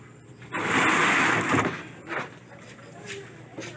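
A short burst of water spray, lasting about a second, over tray-grown tomato seedlings.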